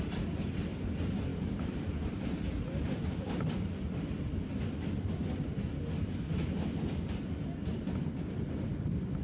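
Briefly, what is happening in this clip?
New York City subway Q train running across the Manhattan Bridge, heard from inside the car: a steady low rumble with scattered sharp clacks of the wheels over the rails.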